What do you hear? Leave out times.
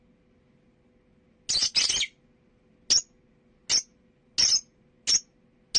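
Lovebirds (Agapornis) calling in sharp, high-pitched chirps.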